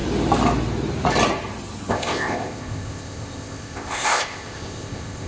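A shovel scraping on a concrete barn floor in four short strokes, the last and loudest well after the others.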